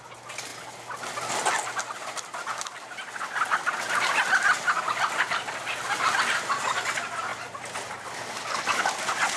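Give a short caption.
A large flock of caged white laying hens squawking and cackling in alarm, spooked by someone walking close past their cages. The din swells and fades in several waves.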